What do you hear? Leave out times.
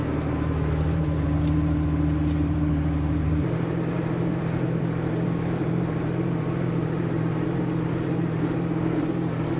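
Tractor engine running steadily under load while pulling a plough through the field.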